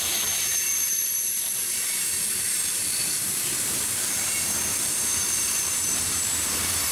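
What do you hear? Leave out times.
Loaded freight tank cars rolling past close by, a steady loud rumble of steel wheels on rail with high-pitched wheel squeal running over it.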